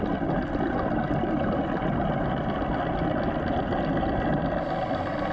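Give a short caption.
Underwater noise picked up through a camera housing on a scuba dive.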